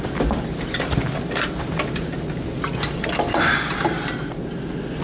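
A few light, scattered clicks and knocks over a quiet background, with a brief soft rustle about three and a half seconds in.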